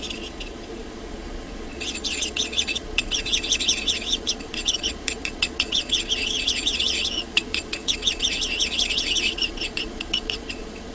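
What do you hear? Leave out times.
Metal stirring rod scraping and clicking against a small metal cup while stirring model paint.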